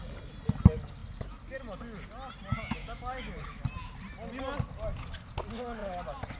soccer and basketball fields near Maribor stadium, youngsters are playing basketball, nice sound of sports shoes on the wet ground.
(SD702 DPA4060)
Maribor, Slovenia